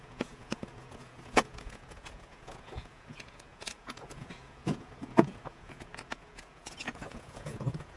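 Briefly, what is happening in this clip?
Scattered sharp clicks and knocks of a plastic laptop case being handled, its bottom cover pressed down and snapped back into place.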